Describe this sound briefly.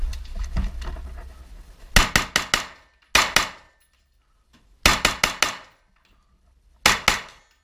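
Close military small-arms fire.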